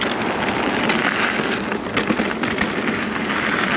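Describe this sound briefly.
Mountain bike tyres rolling fast over a loose gravel trail: a continuous crunching crackle, with frequent clicks, knocks and rattles from the bike over stones and bumps.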